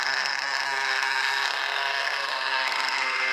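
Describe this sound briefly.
KB 46 outboard engine of a radio-controlled F1 model racing boat running, a high whine with many overtones.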